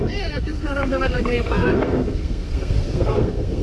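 Strong wind buffeting the camera microphone in a steady low rumble, with surf washing on the beach beneath it. About half a second in, high-pitched voices call out for a second and a half.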